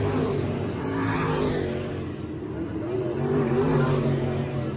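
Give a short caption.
Dirt-track modified race cars' V8 engines running hard as the pack comes past in a string, the engine noise swelling and fading several times as cars go by.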